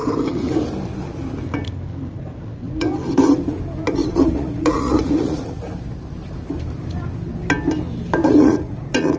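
Slotted metal spoon turning and scraping through cooked rice in a metal cooking pot, in a series of irregular strokes, as the rice is checked for doneness.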